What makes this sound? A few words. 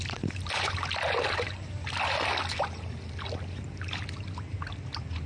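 water splashing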